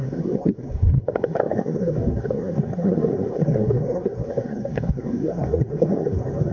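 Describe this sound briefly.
Underwater sound in the open sea: a steady low rush of water noise with scattered clicks.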